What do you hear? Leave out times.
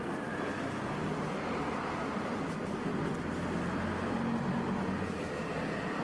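Steady street background noise: passing traffic and a low murmur of distant voices.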